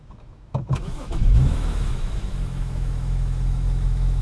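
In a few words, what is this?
car engine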